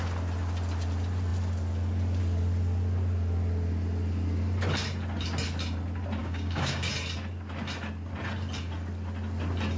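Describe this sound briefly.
Caterpillar 320CL excavator's 3306 diesel engine running steadily under work.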